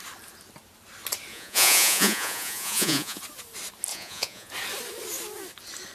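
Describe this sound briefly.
A small long-haired dog sniffing and licking at a child's lips up close: loud bursts of breathy hiss.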